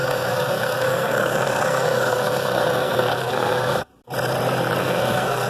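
Scroll saw fitted with a No. 9 Pegasus modified-geometry blade running steadily as it makes a 23-degree bevel cut through a thick cherry board covered with a taped pattern. The sound cuts off abruptly for a moment about three-quarters through and then resumes.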